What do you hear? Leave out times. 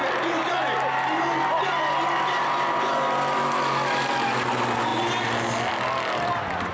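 A 2002 Chevy Silverado 2500HD's 6.0 V8, breathing through Flowmaster mufflers, runs hard while the truck drifts, with its rear tyres squealing and smoking.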